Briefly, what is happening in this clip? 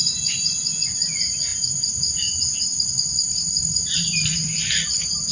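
A steady, high-pitched chorus of insects droning without a break.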